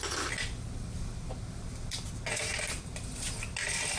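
A few short, faint taps and rustles as a folded paper strip is handled and a small glue bottle is picked up and moved on a tabletop.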